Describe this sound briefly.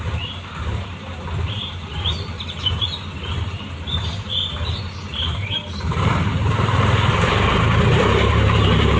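Sonalika tractor's diesel engine running steadily under load while pulling a rotary tiller through loose soil.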